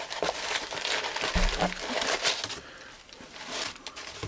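Cardboard and crumpled brown packing paper being handled: irregular rustling and crinkling with a few sharp clicks and scrapes, and a dull thump about one and a half seconds in, as a boxed item is lifted out of a shipping carton.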